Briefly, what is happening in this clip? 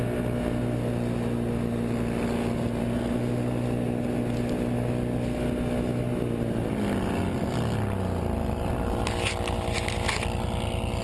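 Can-Am Outlander 1000 XT ATV's V-twin engine running at steady high revs under load as the tracked machine ploughs through deep powder snow.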